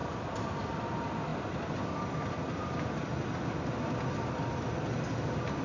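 Diesel shunting locomotive running light as it rolls past, giving a steady low engine rumble with a couple of brief clicks.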